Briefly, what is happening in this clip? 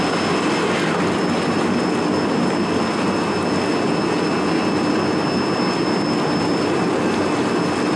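Water churning and bubbling hard in the stainless-steel tank of a meat defrosting and washing machine, over a steady motor whine. It starts abruptly.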